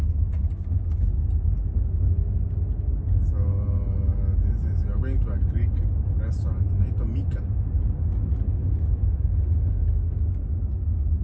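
Steady low road and tyre rumble inside the cabin of a Waymo Jaguar I-Pace electric car driving along a city street, with no engine note.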